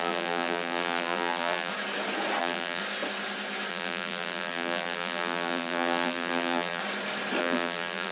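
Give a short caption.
Pressure washer running: a steady motor hum under the hiss and spatter of the water jet on a car body.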